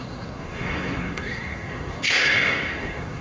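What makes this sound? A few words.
outdoor ambience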